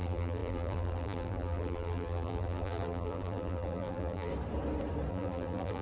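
Interior sound of a MÁV Bzmot diesel railcar running at speed: a steady, loud low rumble of engine and wheels, with a short sharp click from the wheels over a rail joint about every one and a half seconds.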